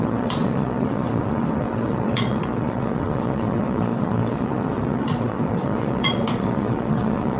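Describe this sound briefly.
Metal fork clinking against a plate as food is picked up: five light clinks.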